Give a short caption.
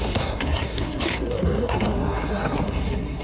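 Sheet of paper being folded and creased by hand into a box, with scattered crinkles and small taps. Birds chirp in the background in short, high, falling calls.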